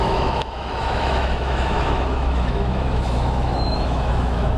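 Loud, steady rumble of a heavy road vehicle such as a truck or bus running close by, with its engine's low drone underneath road noise.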